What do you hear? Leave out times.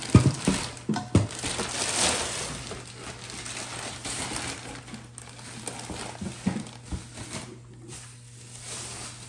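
Plastic wrapping crinkling and rustling as nonstick pots and pans are unpacked from a cardboard box, with a few sharp knocks of cookware being handled.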